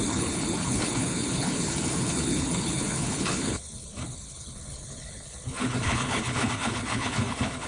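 Lotus root slices deep-frying in hot oil: a steady sizzle. About three seconds in it cuts off abruptly, leaving only faint, low, irregular handling sounds.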